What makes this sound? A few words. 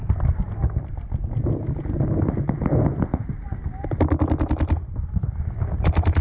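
paintball marker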